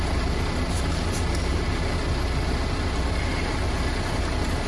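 Ford Explorer's engine idling: a steady low hum with no change in pitch.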